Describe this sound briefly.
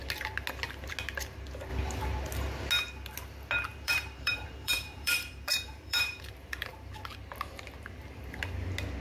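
A metal spoon stirring a thick yogurt and spice marinade in a bowl.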